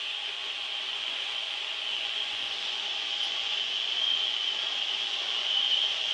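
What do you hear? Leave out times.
Strands of besan sev dough sizzling as they deep-fry in hot refined oil.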